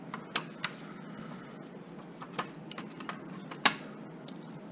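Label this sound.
projector parts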